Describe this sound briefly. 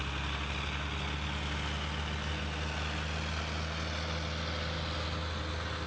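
Mercedes-Benz MB Trac 800's diesel engine running steadily under load, powering a Taarup 101 forage harvester as it chops maize. A dense, even rush from the harvester and chopped crop sits over the engine's low hum.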